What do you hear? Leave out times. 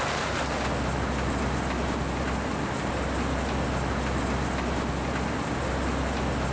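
Railway rotary snow plow at work: a steady low engine drone under a constant hiss of snow being churned and thrown.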